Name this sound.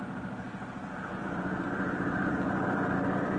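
motorcycle engine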